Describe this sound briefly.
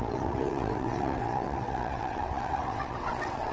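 Underground train running, heard from inside the carriage: a loud, steady rumble and roar of wheels on rails that holds level throughout.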